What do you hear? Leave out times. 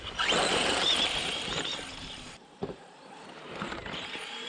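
Arrma Fury brushed electric RC short-course truck being driven hard: the motor whines up and down in pitch as the throttle is worked, over a scrabbling noise of tyres on grass and concrete.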